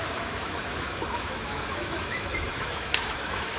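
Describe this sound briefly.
Steady background noise with no clear source.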